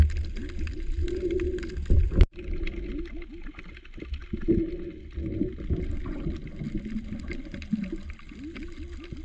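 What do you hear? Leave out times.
Muffled underwater water noise: gurgling and a low rush of water.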